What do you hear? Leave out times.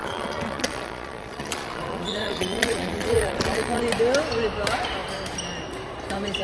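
Badminton play in a gym: sharp clicks of rackets striking the shuttlecock and squeaks of court shoes on the wooden floor, with voices from nearby courts.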